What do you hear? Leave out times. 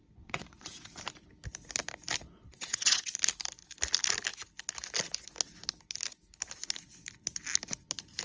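Foil wrapper of a Topps Chrome trading-card pack being torn open and crinkled: a long run of sharp, irregular crackles with short pauses.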